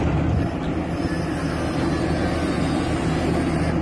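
Big-rig truck's diesel engine running steadily at idle, a low even hum with a slightly louder rumble in the first half-second.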